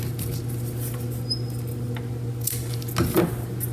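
Scissors cutting a cardboard strip to correct its angle: a sharp snip about two and a half seconds in, then a duller knock a moment later.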